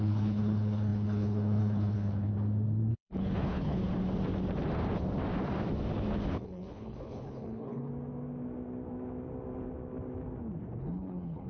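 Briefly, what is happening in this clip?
Jet ski engine running at speed, its pitch rising and falling with the throttle, over wind buffeting the microphone and the rush of water and spray.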